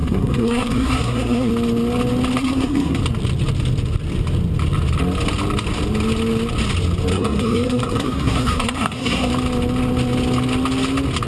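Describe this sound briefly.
Historic Mk1 Mini Cooper S's A-series four-cylinder engine at racing revs, heard from inside the cabin, the revs climbing and dropping back again and again through gear changes and lifts. Under it runs a steady rush of tyre and gravel noise from the loose stage surface.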